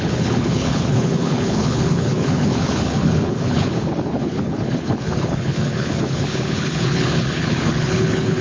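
Longtail boat's engine running steadily at a constant pitch while the boat is under way, with the rush of water and wind.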